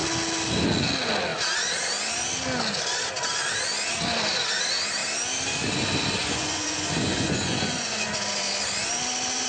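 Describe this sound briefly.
Electric motor and gears of a 1/10-scale WPL RC kei truck whining as it drives, the pitch rising and falling over and over as the throttle is opened and eased, heard close from a camera mounted on the truck.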